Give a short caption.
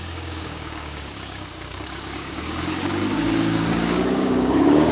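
Lancia Stratos HF Zero's mid-mounted Lancia Fulvia 1.6-litre V4 engine running as the car drives slowly.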